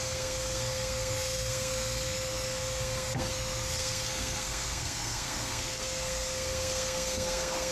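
Room tone: a steady whine held on one pitch over a low hum, with one sharp click a little under three and a half seconds in and a faint tick near the end.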